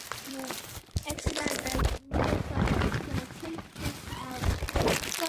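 A plastic bag rustling and crinkling as hands rummage through it, in irregular crackles with a couple of louder sharp crinkles about one and a half seconds in and near the end.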